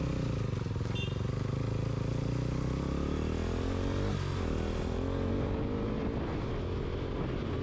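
KTM RC sport bike's single-cylinder engine running on the move, with wind rushing over the microphone. The engine note dips and climbs again a few times as the throttle changes.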